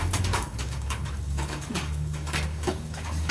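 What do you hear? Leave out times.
Compressed air hissing loudly from an air chuck into a car tire to seat its bead, in two bursts.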